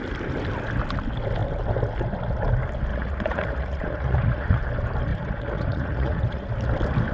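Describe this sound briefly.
Water rushing and bubbling around a camera held under the sea beside a moving sailboat: a loud, churning wash with many small crackles.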